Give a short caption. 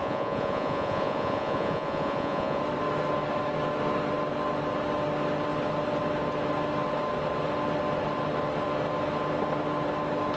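Heavy-duty double-sided thicknesser with spiral cutterheads running, a steady loud machine drone with a fixed humming whine.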